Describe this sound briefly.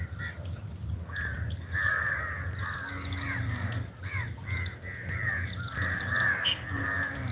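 Several crows cawing, many short harsh caws overlapping and following one another without a break, over a steady high-pitched whine.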